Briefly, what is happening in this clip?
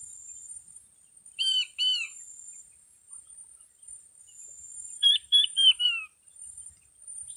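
Rock quail (puyuh batu) calling.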